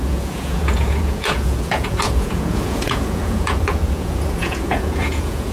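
Light metallic clicks and taps from a BMW M52TU connecting-rod bearing cap and its parts being handled and fitted onto the crankshaft: about a dozen short, scattered clicks.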